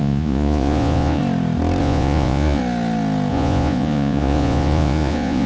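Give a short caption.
Vespa scooter's single-cylinder four-stroke engine running through an R9 New Alpha aftermarket exhaust with its dB killer fitted.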